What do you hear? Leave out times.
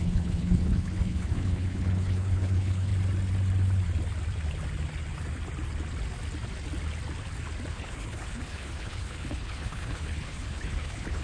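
Small rock waterfall in a backyard koi pond, splashing and trickling steadily into the pond.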